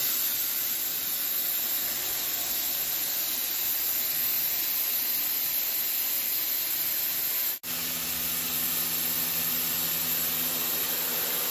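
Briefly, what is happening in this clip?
Vertical CNC turning lathe running.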